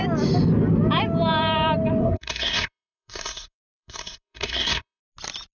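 Excited voices over road rumble inside a moving van. About two seconds in, this cuts to five camera-shutter clicks, spaced a little over half a second apart, with dead silence between them.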